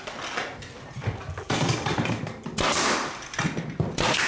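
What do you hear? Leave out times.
Pneumatic nail gun driving nails into trim.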